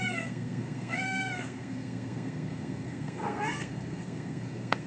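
Orange-and-white tabby cat meowing three times, the third call fainter than the first two. A single sharp click near the end, over a low steady hum.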